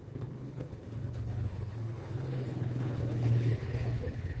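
A motor running with a low, steady hum that grows louder toward the middle and eases near the end.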